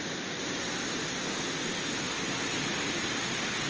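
Swollen, muddy stream rushing over a low weir: a steady, even rush of water.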